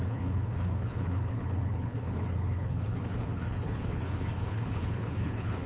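A vehicle engine running steadily at an even speed while driving, heard from on board, with a steady low hum and no change in pitch or level.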